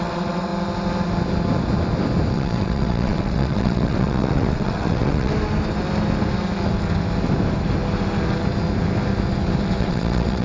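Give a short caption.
DJI F550 hexacopter's six brushless motors and propellers whirring in flight, heard from the onboard camera as a steady drone.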